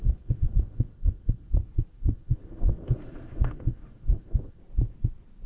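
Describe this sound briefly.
A human heartbeat heard close up through a stethoscope with a lavalier mic: fast, irregular low thumps after a large dose of caffeine, at rest. A few brief rustling noises come and go over the beats.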